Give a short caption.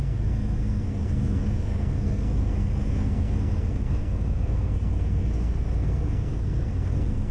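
MAN 18.350 Modulo bus heard from inside the cabin: a steady low diesel engine drone and road rumble as the bus drives along.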